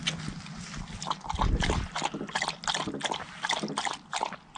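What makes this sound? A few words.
dog lapping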